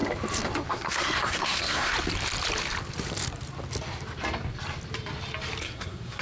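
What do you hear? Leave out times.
Hands washing shredded cabbage in a metal basin of water: irregular splashing and sloshing, with water dripping back as handfuls are lifted out.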